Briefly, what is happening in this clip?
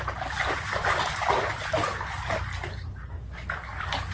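Dogs wading and splashing in a shallow pond.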